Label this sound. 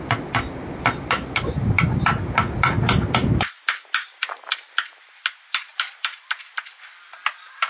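hammer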